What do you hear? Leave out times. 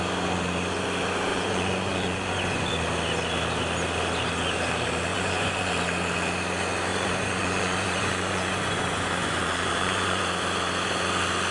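Diesel farm tractor engine running steadily under load while its rear rotavator churns mud and water in a flooded rice paddy.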